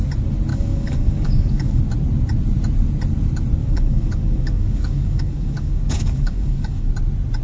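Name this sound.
turn signal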